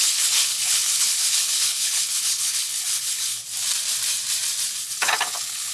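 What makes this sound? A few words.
frying pan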